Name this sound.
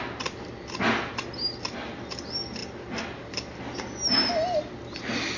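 dog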